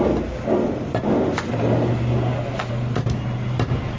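Butcher's knife cutting goat meat and striking a wooden log chopping block: about six sharp knocks at irregular intervals.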